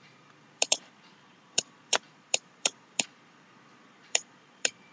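Computer mouse button clicking: about nine short, sharp clicks at uneven intervals, some in quick pairs, as tools are picked and lines drawn.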